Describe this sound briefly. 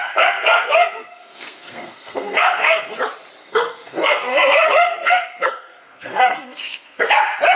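Several dogs barking in loud, repeated bouts with short pauses between them, barking at a Komodo dragon.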